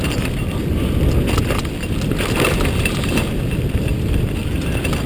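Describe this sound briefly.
29er mountain bike rolling fast down a dirt singletrack: tyres on dirt and stones, with the bike rattling over bumps and a steady low rumble of wind on the microphone.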